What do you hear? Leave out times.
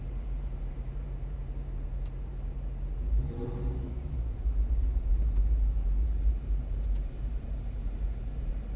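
Low, steady rumble of a car's engine and road noise heard inside the cabin while creeping through slow traffic.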